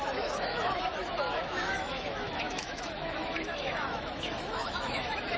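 Crowd of spectators chattering: many overlapping voices at once, with no single speaker standing out.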